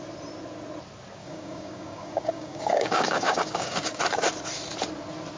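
Plastic screw cap being twisted onto the threaded neck of a plastic oil bottle by gloved hands: a quick run of clicking and scraping strokes starting about two and a half seconds in and lasting nearly two seconds, followed by a few single clicks.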